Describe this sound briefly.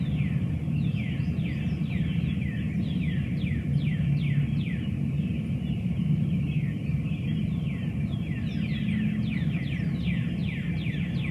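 A dense outdoor chorus of many short, high chirping calls, overlapping and continuous, over a steady low rumble.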